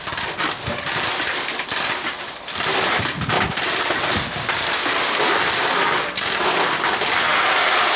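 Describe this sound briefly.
Rapid metallic clicking and clattering of hand tools and fittings during work in a car's engine bay, coming in irregular busy bursts.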